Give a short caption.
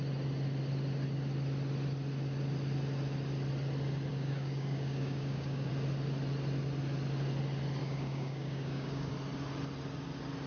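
Robinson R44 Clipper II helicopter in flight, heard from inside the cabin: a steady, loud drone of rotor and six-cylinder Lycoming piston engine, with a deep constant hum over a rushing noise.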